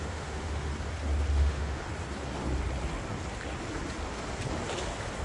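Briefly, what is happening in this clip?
Ocean surf washing against a rock jetty, with wind buffeting the microphone.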